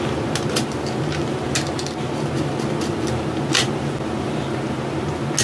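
Light clicks and taps of crimped wire terminals being handled at a relay socket, then a sharp double click near the end as the Omron MY4N relay's 24 V DC coil is energised and its armature pulls in, all over a steady low hum.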